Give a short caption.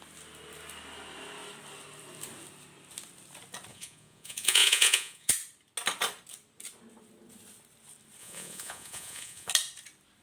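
Packing tape pulled off a hand-held tape dispenser in about five short, loud rips, with bubble wrap crinkling and rustling under the hands between them as a package is taped up.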